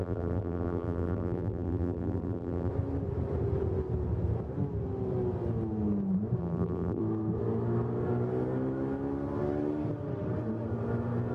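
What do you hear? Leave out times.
Honda S2000's four-cylinder VTEC engine with a JS Racing aftermarket exhaust, heard from inside the cabin while driven hard on track.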